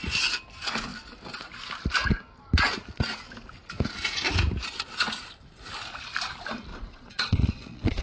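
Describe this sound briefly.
A metal sand scoop digging into gravel and sand under shallow water: irregular splashing and sloshing with stones scraping in the scoop, and several sharp knocks.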